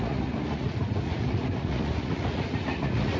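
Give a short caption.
Tejas Express LHB passenger coaches passing at close range on the adjacent track: a loud steady rumble of wheels on rail with a light rhythmic clack.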